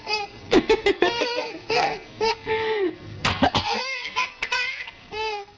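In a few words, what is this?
baby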